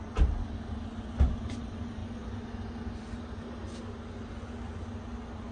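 Street traffic from the road below: a steady low rumble with a constant hum. Two short thumps about a second apart come near the start and are the loudest sounds.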